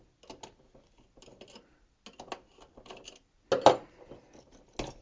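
Hard plastic parts of a Jinbao Gravity Builder Devastator figure clicking and tapping as hands work a panel loose, with a louder knock just before four seconds in and another about five seconds in.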